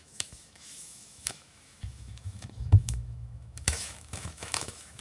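A paper tear strip being pulled off the sealed cardboard box of a pair of Apple AirPods Max, with a thin tearing sound. Sharp clicks and knocks come from the box being handled, including a low rumble and a loud knock about two and a half seconds in.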